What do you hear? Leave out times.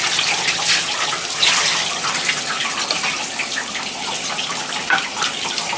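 Water from a tap running over a whole isaki (chicken grunt) as it is rinsed and rubbed by hand on a wooden cutting board.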